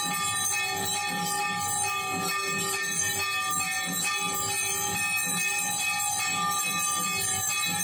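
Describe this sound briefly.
Temple bells clanging continuously during an aarti, with sustained ringing tones over a fast, even beat underneath; loud and unbroken.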